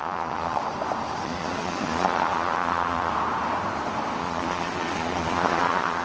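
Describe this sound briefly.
Double-stack intermodal freight train rolling past.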